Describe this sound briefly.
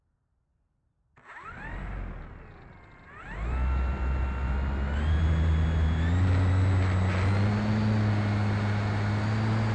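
Brushless electric motor and propeller of an E-flite Turbo Timber RC plane, heard from the plane itself.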